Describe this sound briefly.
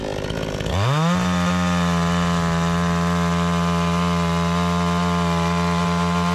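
Dnipro-M two-stroke petrol chainsaw ripping a log lengthwise along the grain.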